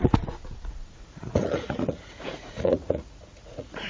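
Handling noise: a few light clicks, knocks and rustles as a pellet pistol and the camera are fumbled with, with a short rustle near the end.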